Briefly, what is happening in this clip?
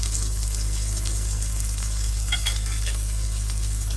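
Food sizzling and frying in a hot pan.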